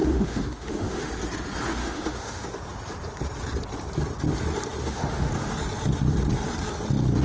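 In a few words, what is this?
cardboard scraping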